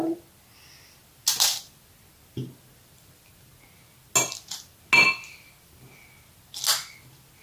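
A metal spoon clinking against a glass mixing bowl while scooping crumb mixture, about six sharp clinks at irregular intervals, the loudest about five seconds in with a brief ring.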